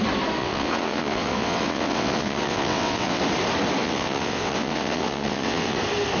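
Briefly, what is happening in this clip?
Meitetsu 2200-series electric multiple unit running through the station, with wheel-on-rail rumble and clatter.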